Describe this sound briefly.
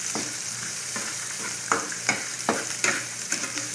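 Food frying in hot oil in a frying pan, a steady sizzle, with a metal slotted spatula clicking and scraping against the pan as it is stirred.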